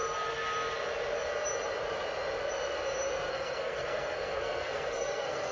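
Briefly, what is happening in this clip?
Battery-powered G scale remote-controlled toy train running on its track: steady motor and wheel noise.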